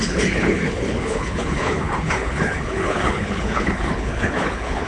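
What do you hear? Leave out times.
Freight train rolling past close by: a steady low rumble with steel wheels clicking and knocking over the rails.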